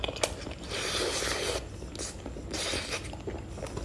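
Close-up chewing of a hot mouthful of grilled balut: wet mouth sounds and soft clicks, with two longer breathy hisses, about half a second in and about two and a half seconds in, as air is drawn over the hot food.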